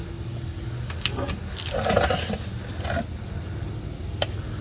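Light metal clicks and clinks of a bolt and steering knuckle being refitted on a UTV's front suspension, with a short scraping clatter about one and a half seconds in.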